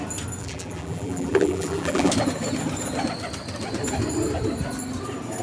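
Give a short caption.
Domestic pigeons cooing softly, low murmuring coos repeated at intervals.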